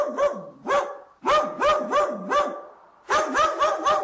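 A dog barking in quick runs of rapid barks, about five a second, with short pauses between the runs.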